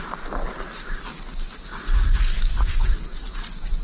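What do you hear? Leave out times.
Insects trilling in one steady, high, unbroken note across dry prairie grass.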